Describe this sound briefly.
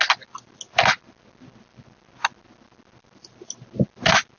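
Computer keyboard keys and mouse buttons clicking irregularly while values are typed into a form: single sharp clicks and short quick runs of keystrokes, with quiet gaps between.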